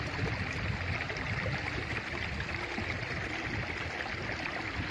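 Steady rushing outdoor noise with a fluctuating low rumble, no distinct events.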